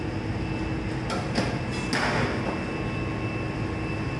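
Chicken processing machinery running with a steady drone and hum. A few sharp metal knocks and a short rattle come around the middle.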